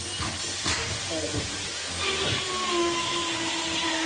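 Steady machine hiss, with a faint steady whine joining about two seconds in.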